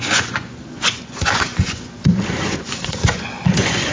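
Cardstock pieces being slid and pressed down by hand on a tabletop: light paper rustling with several short taps and knocks, the strongest about halfway and three quarters through.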